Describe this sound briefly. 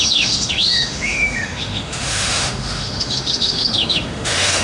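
Small birds chirping and trilling throughout.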